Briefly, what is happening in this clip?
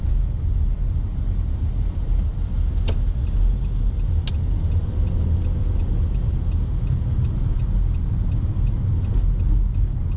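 Car driving along a road: a steady low rumble of tyres and engine, heard from inside the car, with a few brief clicks.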